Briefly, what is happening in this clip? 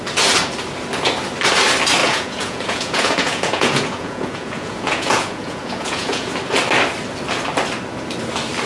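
Wrapping paper and tissue paper crinkling and tearing in irregular rustles and crackles as a small dog rips into a present.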